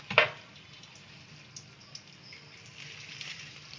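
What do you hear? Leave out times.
Stuffed colocasia (arbi) leaf rolls shallow-frying in hot oil over high heat: a steady sizzle with small pops and crackles.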